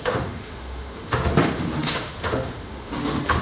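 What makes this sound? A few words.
press machine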